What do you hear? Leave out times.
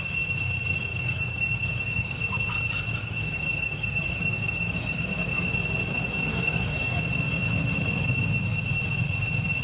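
Steady high-pitched drone of cicadas over a low rumble of wind on the microphone.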